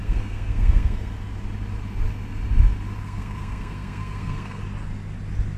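Xiaomi Mijia 1C robot vacuum running while it cleans: a steady low motor hum with a faint hiss and a few soft low thumps.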